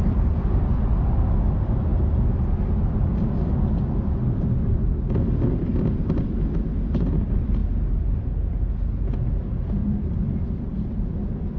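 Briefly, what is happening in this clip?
Steady street traffic rumble.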